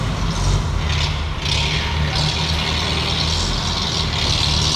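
Delivery truck's engine running, its low steady rumble overlaid by a broad hiss.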